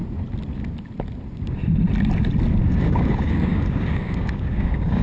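Water sloshing and splashing against a camera as it dips in and out of the lake surface, getting louder about one and a half seconds in.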